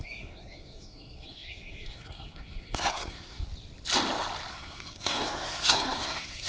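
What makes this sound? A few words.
water splashing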